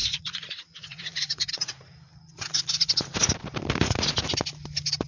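Dry leaves and plant stems crackling and rustling at close range in irregular bursts as they are handled and pushed through, over a steady high insect trill.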